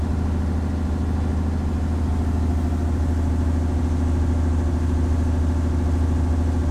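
Small motorboat's engine running steadily underway, a loud, even low drone that grows slightly louder about two and a half seconds in.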